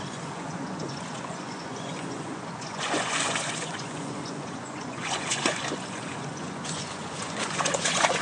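A small hooked bass splashing at the surface of the pond in short bursts, three times, as it is reeled in to the bank, over a steady background hiss.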